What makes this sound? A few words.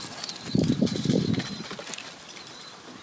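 dog splash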